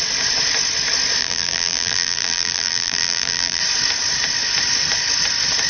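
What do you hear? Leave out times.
Myford ML7 metalworking lathe running as a twist drill in the tailstock bores into an aluminium disc, a steady machine noise with a low hum.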